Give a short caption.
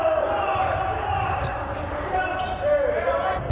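Players' voices calling and chattering in a large, echoing gym, with a soccer ball being kicked and thudding on the hardwood court again and again.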